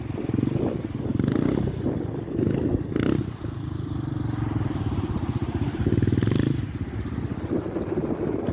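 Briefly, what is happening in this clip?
Dual-sport motorcycle engines running and revving up and down as the bikes ride over rough dirt ground, with scattered sharp clicks and knocks.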